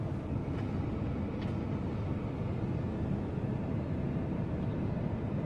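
Steady road and engine noise heard inside a van's cabin while it is driving.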